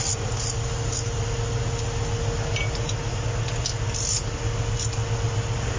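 Ratchet wrench tightening water pump bolts: a handful of short, sharp metallic clicks at irregular intervals, over a steady low hum.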